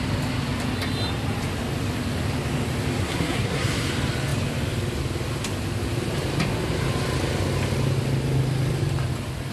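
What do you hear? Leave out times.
Street traffic running steadily, with voices in the background.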